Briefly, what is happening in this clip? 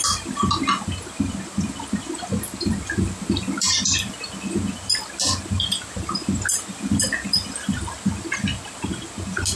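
Semolina kakara pitha deep-frying in hot oil in a kadhai: a faint, steady sizzle with scattered crackles and pops. A few sharper clicks stand out.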